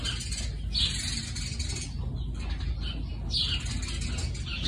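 Birds chirping: a few short, sharp chirps over a faint steady rustle.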